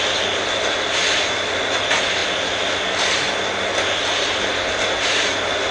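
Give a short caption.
Vintage Hot Wheels motorized booster stations whirring steadily as die-cast cars race around orange plastic track.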